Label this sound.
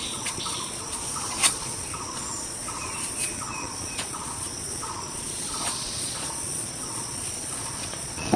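insects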